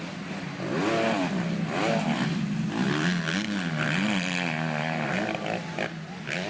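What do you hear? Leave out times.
Motocross bike engines: a steady engine drone.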